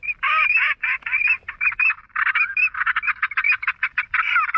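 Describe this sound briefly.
A large flock of ducks calling, many overlapping calls at once, with a faint high note repeating at an even pace. In the last part a run of sharp knocks with rumble cuts across the calls.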